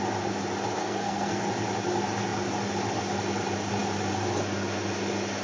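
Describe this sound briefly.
Beko Excellence WMB81445L washing machine in the heating stage of a 60 °C cotton wash, its drum tumbling the load with a steady hum.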